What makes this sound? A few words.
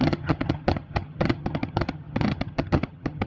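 fireworks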